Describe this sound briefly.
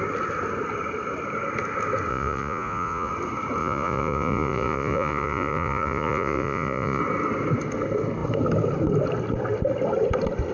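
Heard underwater around sub scooters: bubbling and gurgling with scattered sharp clicks and knocks.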